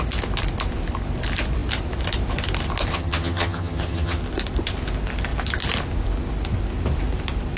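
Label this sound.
plastic wrapper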